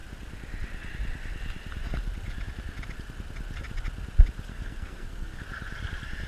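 Handling noise from a moving GoPro: a steady low rumble with scattered knocks and one sharp, loud knock about four seconds in, over a faint steady hiss.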